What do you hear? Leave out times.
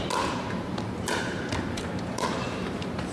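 Pickleball rally.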